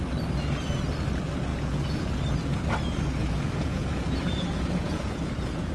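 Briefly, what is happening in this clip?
Fishing boat's engine running steadily, with water washing and many short seagull calls overhead.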